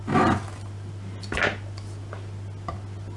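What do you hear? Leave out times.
Kitchen knife chopping vegetables, an onion among them, on a cutting board.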